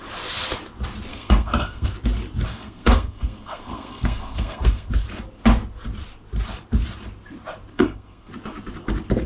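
Hands shaping bread dough on a worktop and pressing it into a metal loaf tin: irregular soft pats and handling noises with occasional light knocks, the loudest about three seconds in.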